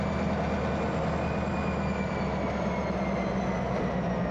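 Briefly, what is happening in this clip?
Diesel-electric freight locomotives running slowly past close by, pulling boxcars.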